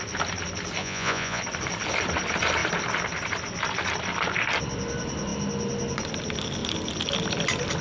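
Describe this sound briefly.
Lassi sloshing in a steel bowl as it is churned with a hand churner (dal ghotni), with small knocks of the churner against the bowl.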